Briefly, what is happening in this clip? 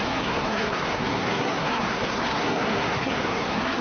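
Waterfall water rushing steadily, a constant noise that does not let up.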